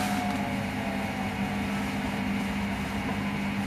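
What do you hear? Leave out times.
Samsung Eco Bubble front-loading washing machine running a wash.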